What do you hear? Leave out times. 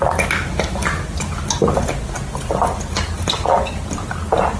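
A man gulping a drink straight from a glass bottle in one long chug.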